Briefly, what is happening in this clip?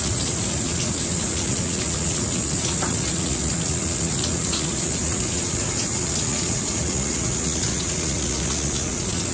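Steady rain with rainwater running, an even, unchanging hiss.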